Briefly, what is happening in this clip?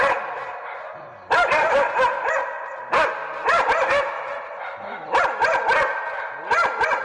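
Dogs barking in bursts of a few barks each.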